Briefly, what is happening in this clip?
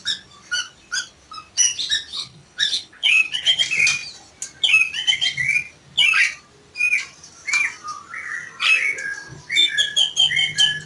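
White-rumped shamas calling: a busy run of short chirps, whistled notes and sharp clicks.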